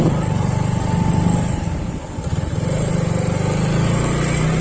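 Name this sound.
motorcycle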